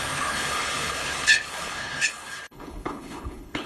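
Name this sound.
hair dryer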